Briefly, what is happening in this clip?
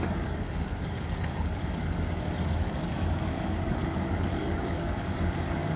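Off-road vehicle engines idling steadily with a low hum.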